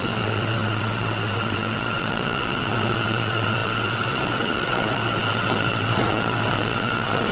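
R179 subway train moving along the station platform: a continuous rumble of wheels and equipment with a steady high whine held at one pitch, and a brief hiss near the end.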